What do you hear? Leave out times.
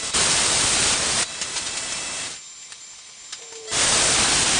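Hypertherm handheld plasma cutter cutting steel plate: a loud, steady hiss that starts and stops several times, with short breaks between cuts and some crackly, broken stretches.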